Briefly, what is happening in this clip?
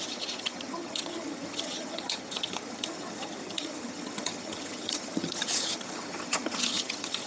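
Origami paper being folded and creased by hand: quiet crinkles and rustles with scattered sharp little clicks as the creases are pressed down.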